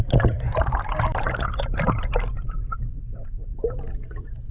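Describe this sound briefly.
Muffled water noise from a camera held underwater, with a deep rumble.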